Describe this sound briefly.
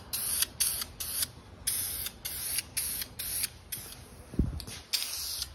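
Aerosol spray can spraying grey primer onto wooden cleat patterns in a series of short hissing bursts with brief gaps between.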